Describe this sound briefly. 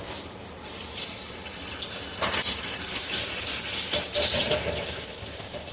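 Kitchen tap running into a sink, with occasional knocks and clatter of dishes being handled.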